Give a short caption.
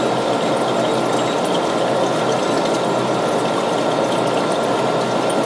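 Steady trickle of running water in an aquarium tank, continuous and even.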